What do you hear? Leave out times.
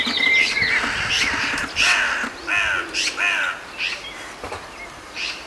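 Crow-family birds calling throughout: harsh, repeated cawing and chattering calls in quick bursts, with a few sharp clicks among them.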